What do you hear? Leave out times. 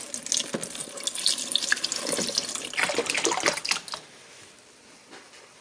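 Liquid rust remover poured from a jug into a plastic bin over metal parts, splashing steadily.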